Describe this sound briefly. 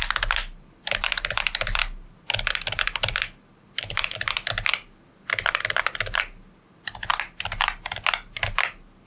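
Typing on a CoolKiller CK108 magnetic-switch keyboard fitted with lubed Outemu Dida silent switches.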